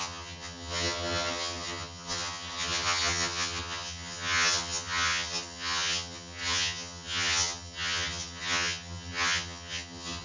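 Irregular soft rustling and crinkling as hands gather small candy sequins from a parchment-lined tray and press them onto the side of a fondant-covered cake. It grows quieter near the end.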